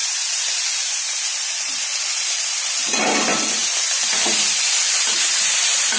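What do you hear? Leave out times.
Chopped tomatoes frying in hot oil in a nonstick pan: a steady sizzle.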